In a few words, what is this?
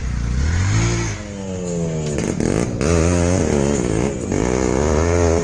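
motorcycle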